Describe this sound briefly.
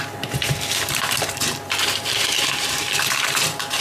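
Chopped raw vegetables being tipped and scraped into a soup pot, a run of irregular rustling, clattering bursts.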